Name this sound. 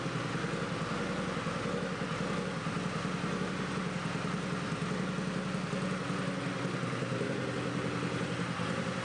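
motorcycle engine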